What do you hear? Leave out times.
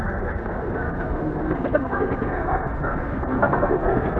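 Crowd of people talking at once, a steady babble of many overlapping voices with no single voice clear.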